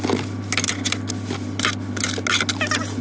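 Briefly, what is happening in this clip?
Small items being put back into a car's plastic glove box: rustling and many light clicks and knocks of pouches and packets being handled and set down.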